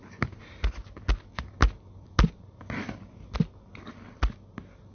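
A dozen or so irregular sharp taps and knocks close to the microphone, some with a low thump, like fingers tapping or bumping the phone or the table it rests on. A faint murmur comes between them around the middle.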